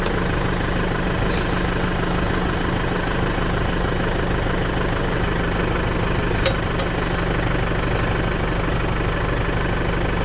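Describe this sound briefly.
Tractor's diesel engine idling steadily close by, with a couple of brief sharp clicks.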